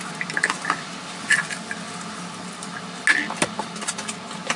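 PVC pipe pieces being handled and fitted together with PVC cement, giving scattered light taps and clicks, the sharpest about three seconds in. A faint steady hum sits underneath.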